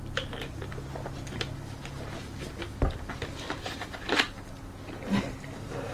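Scattered small clicks and crinkles of a plastic soda bottle being drunk from and handled, with a low knock about two and a half seconds in and a louder crackle a little after.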